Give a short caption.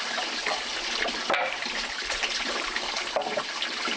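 Steady rush of running water, with a few brief, short sounds over it.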